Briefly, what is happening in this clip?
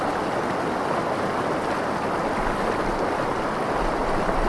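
Eel River running fast and shallow over gravel: a steady rushing of water.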